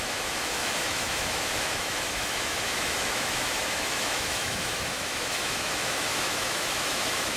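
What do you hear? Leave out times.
Loud, steady rush of muddy floodwater churning through a flooded channel, with wind buffeting the microphone.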